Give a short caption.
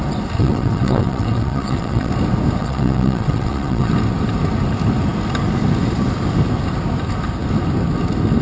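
Wind buffeting a handlebar-mounted GoPro Hero 2 while a bicycle rides over wet pavement.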